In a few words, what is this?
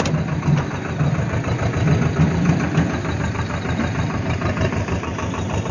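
backhoe loader engine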